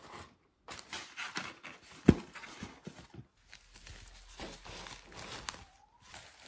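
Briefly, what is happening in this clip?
Tissue paper rustling and crinkling as it is handled and tucked into kraft-paper gift bags, in irregular spells with short quiet gaps.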